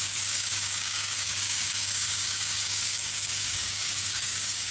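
Chicken pieces sizzling in a double-sided non-stick fry pan: a steady frying hiss over a low steady hum, with a couple of faint clicks as the pieces are moved.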